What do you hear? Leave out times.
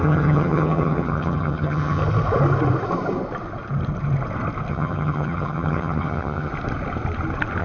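Underwater sound through a diving camera's housing.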